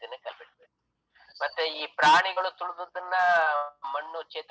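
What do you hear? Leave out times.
Speech only: a man talking over a video-call connection. His voice is thin, band-limited and broken by short pauses.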